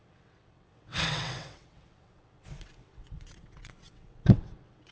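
A man sighs, then small clicks and rattles as he fiddles with a key and its plastic key tag in his hands, with one sharp click about four and a half seconds in.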